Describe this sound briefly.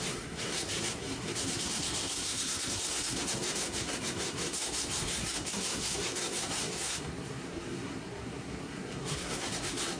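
Stiff bristle brush scrubbing acrylic paint onto a canvas in quick back-and-forth strokes, in three spells with short pauses between.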